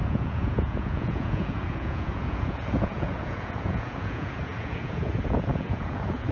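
Gusty wind buffeting the microphone over a steady rumble from the jet engines of an approaching Airbus A380 on final approach.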